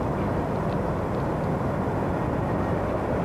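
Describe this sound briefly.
Distant, steady low rumble of a freight train rolling through a rail yard, hauled by two SBB Re 4/4 II electric locomotives.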